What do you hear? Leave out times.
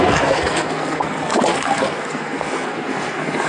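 Steady rush of river water.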